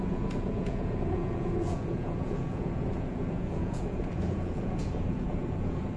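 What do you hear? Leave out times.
Interior of a BKM 321 trolleybus under way: a steady ride rumble with a faint electric whine, and a few short clicks and rattles from the body.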